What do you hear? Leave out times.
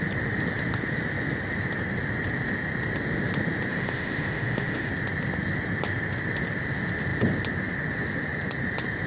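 Campfire of dry twigs and grass burning and crackling.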